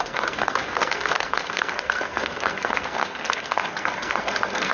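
Crowd applauding, many hands clapping at once in a dense, irregular stream of claps.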